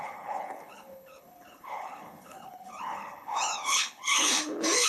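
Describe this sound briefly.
Week-old beagle puppies squealing and whimpering.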